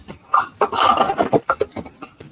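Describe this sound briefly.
Small paper snips cutting cardstock tabs: a couple of sharp snips.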